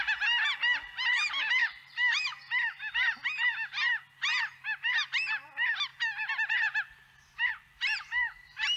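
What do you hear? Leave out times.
A flock of gulls calling.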